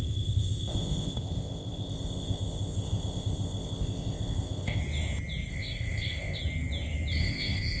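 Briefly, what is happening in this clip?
Pine-forest ambience: a steady low rumble under several steady high-pitched droning tones.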